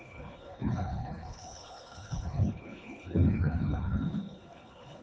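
Wind buffeting the phone's microphone in gusts while riding a Tuttio Soleil 01 electric dirt bike at about 43 mph, with a faint steady electric-motor whine underneath. The longest gust comes about three seconds in.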